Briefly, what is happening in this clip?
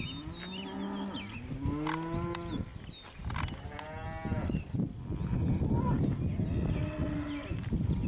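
Steers mooing.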